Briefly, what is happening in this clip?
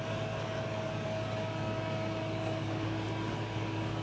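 Engine of a DESEC TL 70 tracklayer running steadily.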